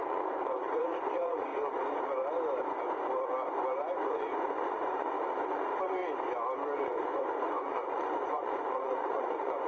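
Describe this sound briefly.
Loud, steady hiss in a police car's in-car camera recording. Muffled voices come through it now and then and cannot be made out.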